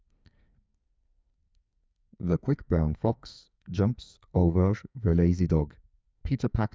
Speech > Solo speech
SM57 (A2WS cover) testing
Testing and some thoughts about the Shure SM57 and windcover as a speech microphone. Recorded with a SM57 and A2WS windcover, using a Tascam FR-AV2. Recorded indoors, in my bedroom which has way more reverb than id like... Date : 2025 05 26 I'm a mid 20s male if that's of any relevance. There's a few 1000hz tone to seperate some recordings. The middle one doesn't have the wind-cover.
talk, Mic-test, talking, hardware-testing, male, A2WS-Windcover